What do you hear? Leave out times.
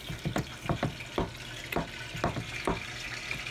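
Wooden pestle pounding boiled eggplant in a bowl.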